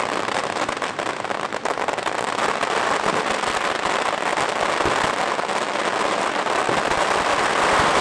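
Fireworks crackling continuously, with many small sharp cracks packed densely together, growing slightly louder near the end.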